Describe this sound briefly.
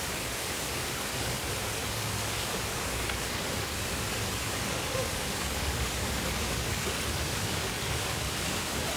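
Steady rushing noise of a concrete fountain's waterfall pouring into a pool, at an even level throughout.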